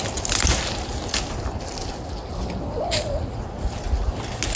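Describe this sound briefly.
Frost-killed pepper plants being pulled and handled: scattered clicks and rustles of stems, leaves and clumps of root soil, with a few short calls from poultry.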